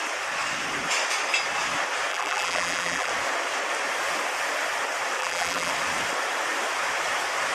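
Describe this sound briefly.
Steady loud hiss of compressed air escaping at the air brake hose connections between a WDM-3A diesel locomotive and a passenger coach while the hoses are being coupled.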